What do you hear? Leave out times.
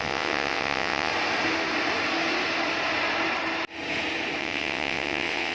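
Roadside misting fan running: a loud, steady hiss of blown air and water spray from its nozzles, with a faint motor hum underneath.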